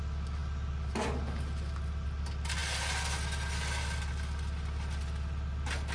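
Rabbit feed pellets poured from a plastic scoop into a feed bowl: a rattling rush about two and a half seconds in, with a single knock before it and a few quick clicks near the end. A steady low hum runs underneath.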